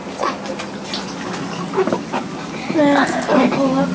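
A few faint short knocks and rustles, then a high-pitched voice about three seconds in.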